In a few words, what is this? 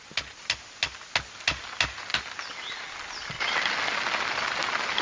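rain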